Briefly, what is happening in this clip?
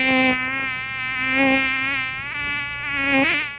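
A bee buzzing.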